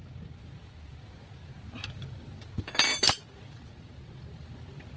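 Steel hand tools clanking on metal as a ring spanner and a holding tool come off the clutch housing nut of a motorcycle engine. There is a light click about two seconds in, then a loud, sharp clank that rings briefly about three seconds in.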